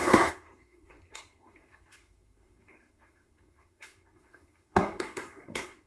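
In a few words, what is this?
eating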